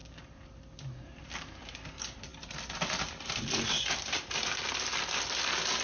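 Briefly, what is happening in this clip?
Plastic bag crinkling as raw chicken pieces inside are squeezed and worked to coat them in Kool-Aid drink mix for catfish bait.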